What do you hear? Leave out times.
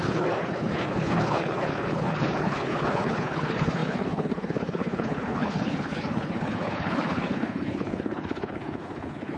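Sikorsky SH-60F Seahawk helicopter flying low past overhead.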